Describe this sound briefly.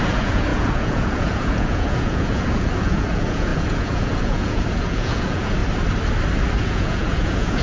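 City street traffic: vehicles running past, a steady low rumble under an even hiss.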